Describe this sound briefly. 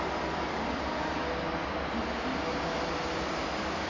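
Steady rumble and hiss of a train pulling out of the station.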